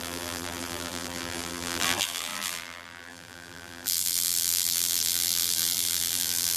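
Steady machine noise: a low hum with hiss that stops abruptly about two seconds in, then after a quieter gap a steady hiss starts suddenly and runs on.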